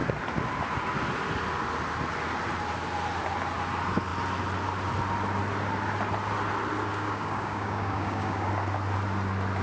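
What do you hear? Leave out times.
Steady engine and traffic noise.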